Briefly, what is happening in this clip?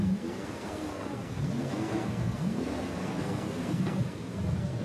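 Jet ski engine revving, its pitch rising and falling again and again as the craft turns, with people's voices alongside.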